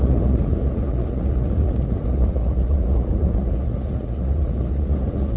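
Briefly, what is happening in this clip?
Steady low rumble of wind buffeting the camera's microphone while riding a bicycle, with road noise from the ride underneath.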